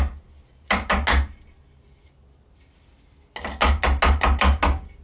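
Quick runs of sharp knocks as an aluminum two-stroke engine case is rapped to shake metal chips out of a freshly tapped stud hole: a few at the start, four about a second in, then about eight in a row near the end.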